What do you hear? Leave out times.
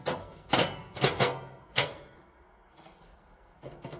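Stainless steel heat-reflector plates scraping and knocking against the metal inside a gas grill's firebox as they are slid into place.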